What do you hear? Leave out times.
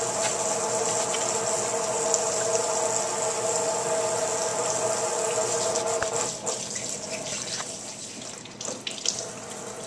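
Kitchen faucet running into a stainless steel sink, with hands being washed under the stream. The water noise is steady.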